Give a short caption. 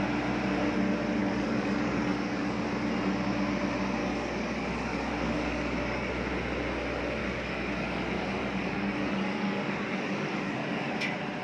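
ULISE silent diesel generator running in its soundproof canopy, warming up after a cold start: a steady hum with a few held tones.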